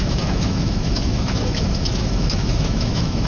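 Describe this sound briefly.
Low steady road rumble inside a moving car.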